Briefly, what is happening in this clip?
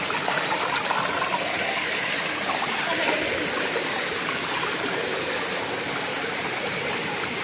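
Shallow rocky mountain stream flowing steadily over and between stones, a continuous babbling rush of water.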